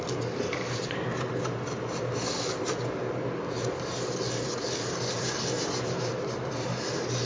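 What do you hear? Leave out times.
Pencil and its eraser rubbing on cardboard: many short, quiet scratching strokes as lines are rubbed out and redrawn.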